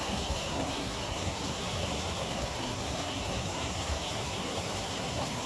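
Shallow spring-fed stream rushing over rocks and small rapids: a steady rush of water.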